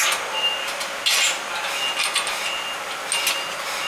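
Scattered light metallic clicks and knocks of bolts and screws being handled and hand-tightened on an aluminum canopy support frame, the loudest knock about a second in.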